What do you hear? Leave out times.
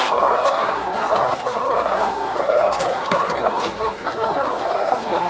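Many caged laying hens clucking together, a dense chorus of overlapping calls, with a few sharp clicks.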